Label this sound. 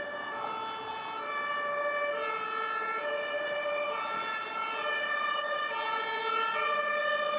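fire truck horn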